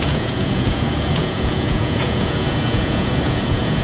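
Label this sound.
wok burner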